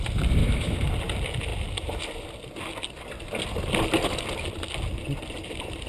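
Mountain bike descending a dirt singletrack at speed: steady tyre noise on dirt and loose rock with wind rumble on the microphone, and many short rattles and knocks from the bike over rough ground, a cluster of them about three and a half seconds in.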